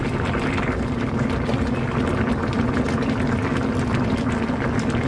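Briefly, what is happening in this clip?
Spicy braised hairtail and radish in red chili sauce bubbling at a steady simmer in a pan, with a continuous popping and crackling of bubbles.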